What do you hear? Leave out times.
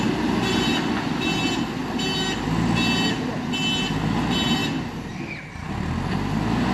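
JCB backhoe loader's diesel engine running as the machine works gravel, its pitch rising and falling.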